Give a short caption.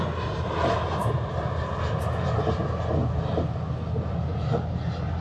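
Airplane taking off and climbing, its engines droning steadily.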